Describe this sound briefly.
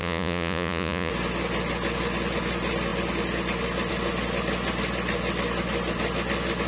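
Engine of a river sand-dredging rig running steadily at a constant pitch, with no change in speed or loudness.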